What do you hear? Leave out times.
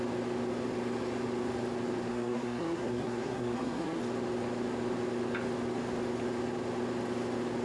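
Steady low room hum.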